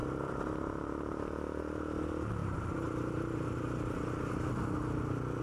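Honda CB300's single-cylinder engine running steadily under way, heard from on the motorcycle. The engine note breaks off briefly about two seconds in, then picks up again.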